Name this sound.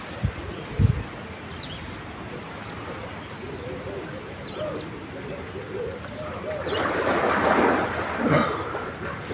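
swimming splashes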